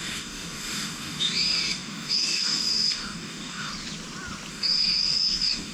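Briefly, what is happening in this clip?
Bird calling.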